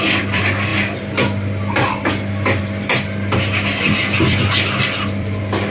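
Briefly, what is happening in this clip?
A utensil stirring and scraping food in a frying pan on a gas stove.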